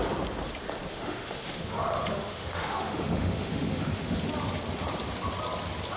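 Storm ambience: steady heavy rain with low rumbling thunder underneath.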